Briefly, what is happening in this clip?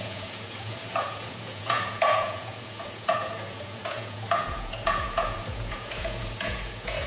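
Garlic and onion sautéing in oil in a pot, a steady sizzle, with a metal spoon stirring and scraping against the pot in repeated irregular strokes.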